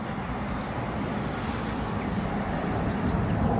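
Outdoor background by a railway line: a steady low rumble that grows slightly louder toward the end, with birds chirping and a faint steady high-pitched whine.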